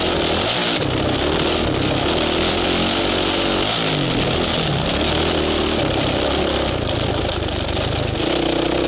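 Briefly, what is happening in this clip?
Honda CRF450X dirt bike's single-cylinder four-stroke engine being ridden hard: loud, revving up and falling back again and again, with a few short throttle cuts.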